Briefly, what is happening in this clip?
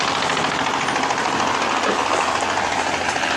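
An engine running with a low droning hum and a rapid, rough pulsing beat.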